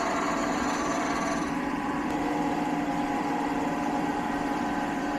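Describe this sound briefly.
CNC milling machine running a cut on small plastic parts under flood coolant: a steady machine hum with a constant tone, and the hiss of coolant spray.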